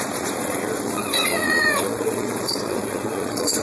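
Domestic cat meowing once, a drawn-out call that falls slightly in pitch about one and a half seconds in. Two short sharp clicks follow near the end.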